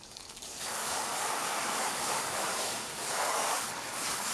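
A stream of water splashing onto a soapy rug: a steady, hissing rush that starts about half a second in.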